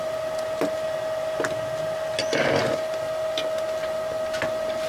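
Small metal and plastic parts of a model locomotive's motor being handled as the armature is worked into the housing against the brushes: a few faint, scattered clicks and a brief rustle about two and a half seconds in, over a steady faint hum.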